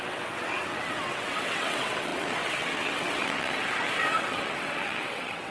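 Busy street ambience: a steady rush of passing traffic that swells slightly through the middle, with faint voices in the background.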